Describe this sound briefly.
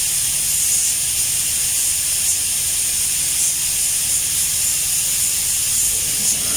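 Steady hiss of compressed air and atomised paint from a gravity-feed spray gun spraying a car fender.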